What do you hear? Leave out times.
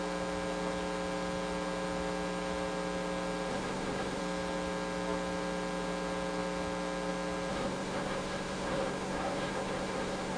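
Steady electrical mains hum, a buzz of several fixed tones that never changes, with nothing else heard.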